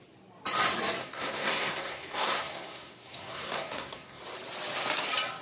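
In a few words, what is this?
demolition hammer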